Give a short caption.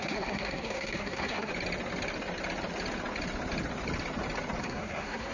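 Tractor engine running steadily, a continuous mechanical sound with no breaks.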